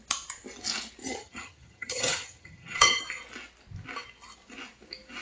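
Crunchy chewing of frosted corn flakes in milk, in a run of short crackly bursts, with a metal spoon striking the ceramic bowl about three seconds in, a sharp clink that rings briefly.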